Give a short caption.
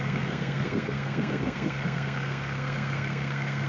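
Boat engine running with a steady low drone.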